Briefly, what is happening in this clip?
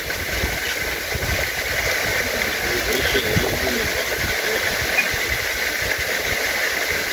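Steady outdoor background noise: a low, uneven rumble with a continuous high-pitched hiss over it.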